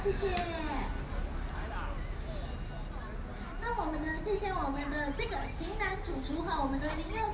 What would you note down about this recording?
In the Plaza, Traffic Sound, Festivals